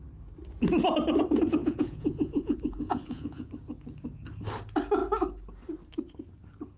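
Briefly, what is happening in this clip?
Two people laughing out loud.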